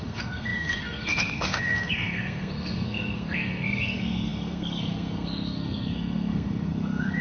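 Birds singing among trees: a run of short whistled notes that slide upward, one after another. A few crackling steps on dry leaf litter sound in the first two seconds, over a low steady hum.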